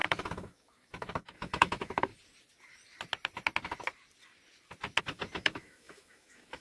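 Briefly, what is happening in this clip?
Steel carving chisel pushed by hand through wood, paring shavings in short crackling strokes with brief pauses between them.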